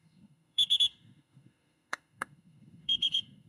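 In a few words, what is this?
whistle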